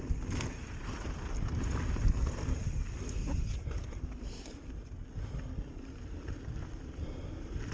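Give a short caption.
Pivot Firebird mountain bike descending a rocky dirt trail: tyres crunching over gravel and stones, the bike rattling, with sharp knocks over rocks now and then. Wind buffets the action-camera microphone throughout.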